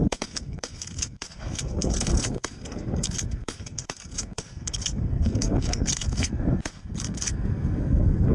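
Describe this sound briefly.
A rapid, irregular volley of shotgun blasts from several hunters firing at a flock of snow geese.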